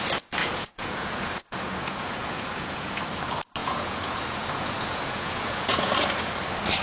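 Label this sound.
outdoor ambience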